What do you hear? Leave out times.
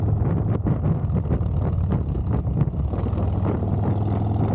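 Motorcycle engine running at a steady speed while riding, with wind rushing over the microphone.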